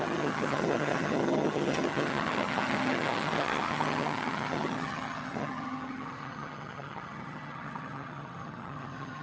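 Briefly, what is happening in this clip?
A car passing on the road.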